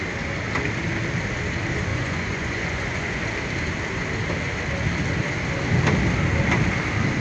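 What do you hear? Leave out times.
Steady rain falling, with a few scattered drip taps.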